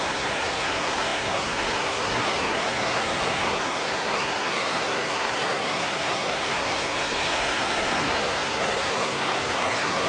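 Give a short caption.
Floodwater of a swollen creek rushing and churning past a concrete bridge pier: a steady, unbroken rush of turbulent water.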